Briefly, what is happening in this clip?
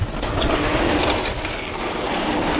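An enduro bike rolling fast over rough trail: tyres crunching over dirt and rocks, with a steady run of irregular knocks and rattles as the bike goes over bumps.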